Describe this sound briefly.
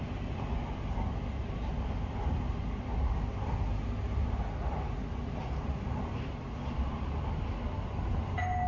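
MRT Putrajaya Line train running, a steady rumble and rail noise heard from inside the car.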